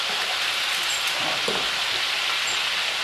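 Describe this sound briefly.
Meatballs frying in a pan on the stove: a steady sizzle.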